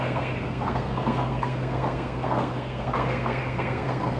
Woody House, 埔里鎮桃米里 - rain
Frog calls, rain
Zoom H2n MS+XY
Nantou County, Taiwan